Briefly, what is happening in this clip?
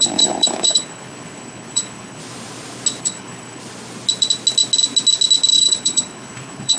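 DIY Geiger counter with a 7317 pancake GM tube, its speaker giving short, sharp high clicks, one per detected count. The clicks come irregularly.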